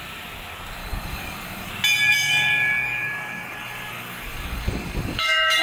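Temple bell struck about two seconds in, ringing with several bright high tones that fade over about a second and a half; it is struck again near the end.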